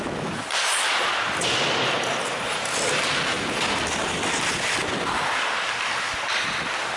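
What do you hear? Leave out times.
Ice hockey play close up: skate blades scraping the ice and sticks and puck clacking, heard through a microphone on a goalie's mask that adds rubbing noise.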